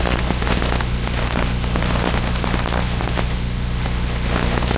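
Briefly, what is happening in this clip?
Steady low electrical hum under hiss and irregular crackling static: line noise where the recording's sound has dropped out.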